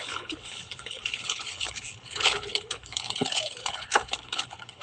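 Paper and bag handling: irregular rustling, crinkling and small clicks as bags are opened and handled, over the low steady hum of a fast ferry's cabin.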